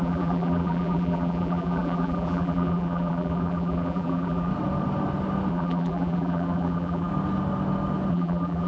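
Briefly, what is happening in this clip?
Electric suburban train heard from inside while running, with a continuous rumble of wheels on the track and a steady electric hum held at one pitch.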